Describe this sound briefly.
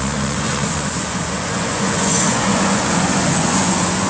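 Steady outdoor background noise.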